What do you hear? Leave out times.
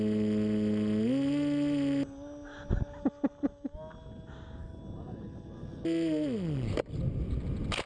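Electric motor of a radio-controlled model glider whining in flight.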